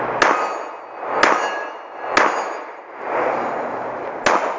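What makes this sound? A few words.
pistol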